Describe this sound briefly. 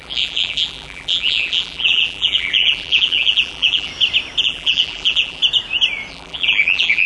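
Northern mockingbird singing: a long run of varied phrases, each repeated several times in quick succession before it switches to a new one.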